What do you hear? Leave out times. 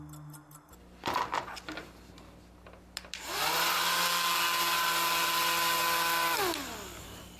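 Small DC hobby motor on a 9-volt battery spinning a plastic propeller.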